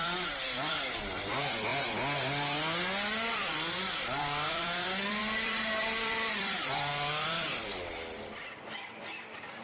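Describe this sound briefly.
Small two-stroke petrol engine of a 1/5-scale RC car revving up and down over and over as it is driven round cones.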